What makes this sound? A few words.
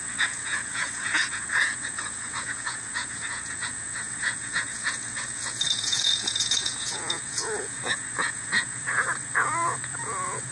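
dog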